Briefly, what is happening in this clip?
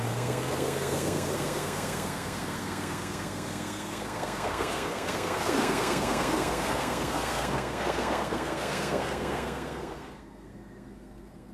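Off-road SUV engines driving through mud and snow, first as a steady hum.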